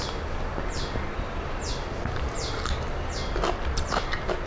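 Close-up mouth sounds of someone eating: chewing with sharp lip-smacking clicks, thickest from about three seconds in. Behind them a bird gives a high, quickly falling chirp over and over, a little under a second apart.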